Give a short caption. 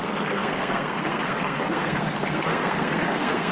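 Steady rushing of a shallow river current flowing over riffles.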